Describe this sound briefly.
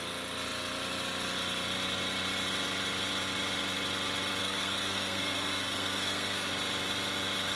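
Small air-cooled single-cylinder motorized-bicycle kit engine running on the stand with its clutch engaged and a little throttle, just pedal-started and still on part choke.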